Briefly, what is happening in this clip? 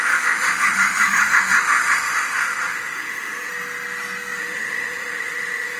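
HO-scale model of a class 85 steam locomotive running along the track with a rhythmic, hissing pulse.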